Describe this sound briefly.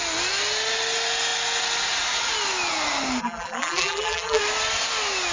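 Handheld Wagner electric paint sprayer spraying Plasti Dip, its motor whining steadily.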